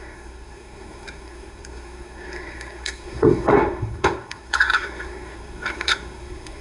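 Handling noises on a wooden workbench: a few faint clicks, then a run of short knocks and rattles as a plastic hot glue gun is picked up and pressed into a bent-wire and cardboard holder. The loudest knock comes about three and a half seconds in.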